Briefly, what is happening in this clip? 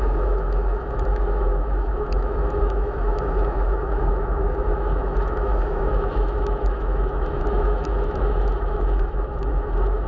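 Steady wind rumble on the microphone of a bicycle-mounted camera, mixed with tyre noise on wet asphalt as the bike rides along.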